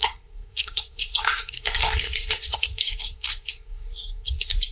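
Computer keyboard typing: quick irregular runs of keystrokes, with a short pause near the end before a few more.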